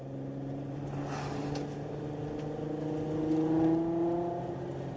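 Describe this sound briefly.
Car engine accelerating hard through the gears, heard from inside a following car.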